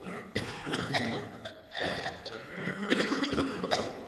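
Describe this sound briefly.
A dense, irregular run of human coughs and throat-clearing sounds, one after another with barely a gap, with short voiced fragments in between.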